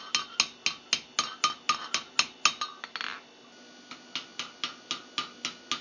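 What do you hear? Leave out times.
Hand hammer striking the red-hot end of a steel tube resting in a notched block on the anvil.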